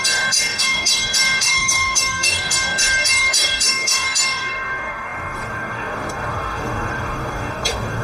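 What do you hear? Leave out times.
Western-Cullen-Hayes mechanical crossing bell on a railroad crossing signal ringing in rapid, even strokes.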